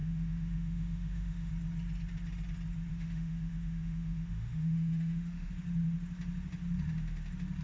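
4x4 engine running steadily, then revving up a little about four and a half seconds in and holding an uneven, slightly higher pitch during a tow recovery in the mud.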